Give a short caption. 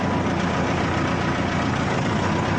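Diesel farm tractor engine running steadily under load, with a rough, knocking note.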